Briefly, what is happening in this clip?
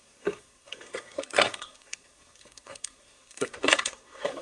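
A freed cast-metal oil pan being worked down and out from under a BMW X3's engine.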